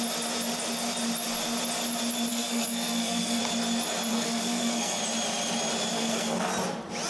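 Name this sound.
drill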